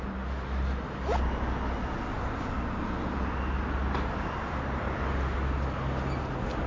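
BMW R 1250's boxer-twin engine running with a steady low hum that swells and eases a few times, over a constant rushing noise. Two brief rising squeaks cut in, about a second in and near the end.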